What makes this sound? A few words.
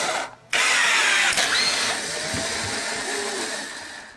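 motor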